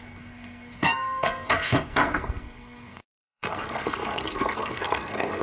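A stainless steel frying pan clanking several times against a stainless sink, with short metallic rings. After a short break, tap water runs steadily into the pan to rinse it.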